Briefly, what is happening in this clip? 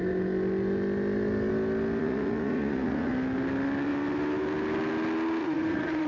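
Sport bike engine heard onboard at speed on a track, with wind rush.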